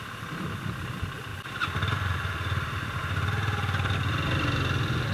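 Small motorcycle engines running at low revs, getting louder about one and a half seconds in as the bikes pull away.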